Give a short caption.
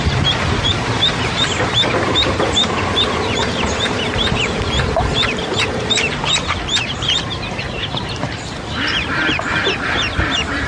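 A group of ducklings peeping continuously.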